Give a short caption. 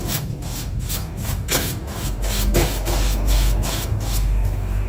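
A paintbrush scrubbing a brass vase in foamy vinegar solution.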